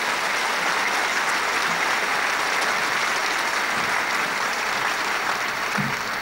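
Large crowd applauding, a steady dense clapping that eases off slightly near the end.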